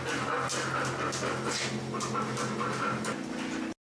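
A husky panting quickly, a few breaths a second, cutting off suddenly near the end.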